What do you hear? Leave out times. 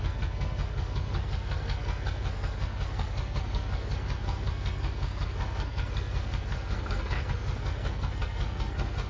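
Old Massey Ferguson backhoe's engine running steadily with a rapid, even beat.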